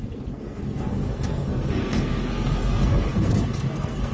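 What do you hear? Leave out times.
Steady engine and road noise heard from inside a moving vehicle.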